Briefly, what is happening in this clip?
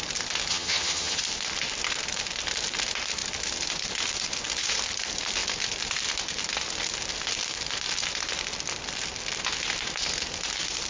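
A large brush-pile bonfire of dead tree branches burning, crackling densely and continuously with many sharp snaps.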